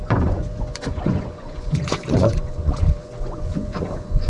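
Fishing boat at sea: irregular splashes and knocks of water against the hull over a low rumble, with a faint steady hum underneath.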